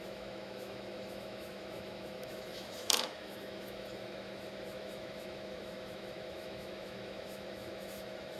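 Wax crayon strokes scratching faintly on drawing paper, over a steady low room hum, with one short sharp tap about three seconds in.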